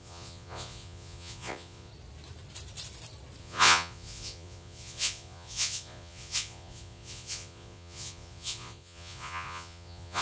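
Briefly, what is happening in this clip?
A kitchen knife knocking on a wooden cutting board while fruit is peeled and a pomegranate is cut open.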